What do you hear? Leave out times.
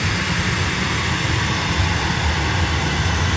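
Boeing 737 jet engines running at taxi power.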